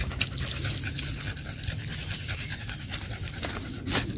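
A dog panting, with short irregular breaths.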